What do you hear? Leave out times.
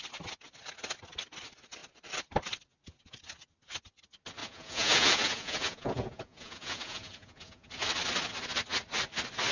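Scissors snipping through sheets of baking paper, a series of short sharp cuts, with the paper rustling and crinkling as it is handled.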